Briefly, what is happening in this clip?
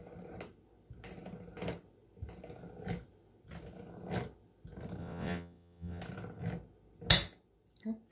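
Hand canning seamer being cranked around the tin lid of a glass jar to roll the lid's edge shut over its rubber ring.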